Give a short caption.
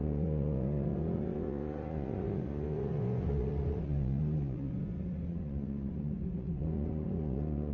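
Car engine heard from inside the cabin, repeatedly revving up under throttle and easing off as the car accelerates and slows, its pitch rising and falling many times.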